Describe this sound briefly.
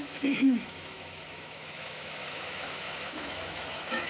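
A metal spatula stirring and scraping thick curry masala frying in oil in a kadhai, over a steady sizzle. The masala is being fried with constant stirring so it cooks through.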